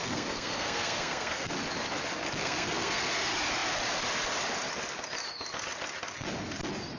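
A long string of firecrackers going off in a dense, unbroken, very loud crackle. It thins about five seconds in, flares up once more in a last flurry, then dies away at the end.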